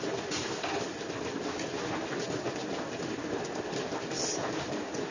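Chicken in a cream curry sauce simmering in a nonstick wok, a steady bubbling and sputtering with small irregular pops. A brief hiss comes about four and a half seconds in.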